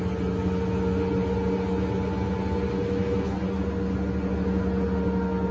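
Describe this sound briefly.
Scania K310 articulated bus's rear-mounted DC09 five-cylinder inline diesel, heard from inside the passenger cabin, running at a steady pitch.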